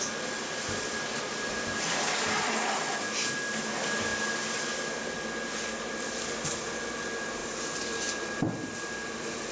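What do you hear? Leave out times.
Steady whir of an inflatable lawn ornament's blower fan.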